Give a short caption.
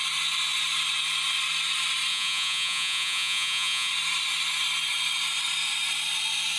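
Haas TM-1 CNC mill running under power.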